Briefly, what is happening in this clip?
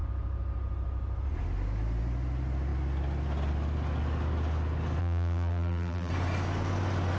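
Leopard 1A5 tank's ten-cylinder multi-fuel diesel engine idling.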